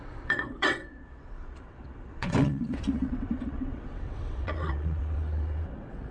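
Kitchen handling sounds around a microwave oven: two sharp clinks of a ceramic bowl about half a second in, then a louder knock of the microwave door about two and a half seconds in, followed by a low hum, and another clink a couple of seconds later.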